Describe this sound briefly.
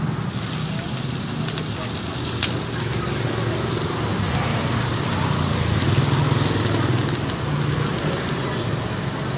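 Busy roadside cooking ambience: steady road traffic swelling and fading, a few sharp crackles from the wood fires under the woks, and voices in the background.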